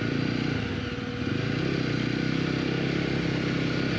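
Motorcycle engine running as the bike is ridden, easing off briefly a little after a second in and then picking up again.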